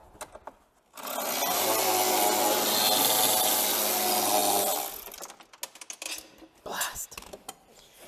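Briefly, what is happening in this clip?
Cordless power driver spinning out a 10 mm bumper bolt on a snowmobile.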